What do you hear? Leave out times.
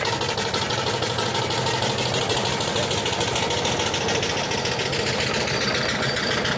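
4-inch scale Fowler live-steam traction engine chuffing in a rapid, even beat as it approaches and passes close by, the exhaust beats growing steadily louder.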